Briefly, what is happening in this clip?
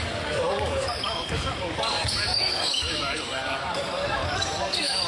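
Live game sound of a basketball game in a sports hall: the ball bouncing on the wooden court, short high sneaker squeaks and players' voices calling out, all echoing in the large hall.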